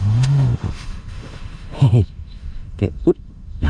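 A man's voice making short, low, wordless sounds: one drawn-out sound in the first second and a few brief ones about two and three seconds in.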